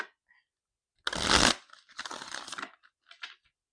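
A deck of tarot cards being shuffled by hand: a loud, brief rush of cards about a second in, then a softer, longer shuffle, and a few faint card sounds near the end.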